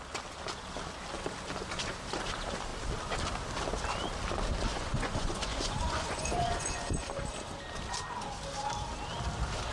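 Footsteps of several people hurrying down stone steps: irregular knocks and scuffs, with scattered voices in between.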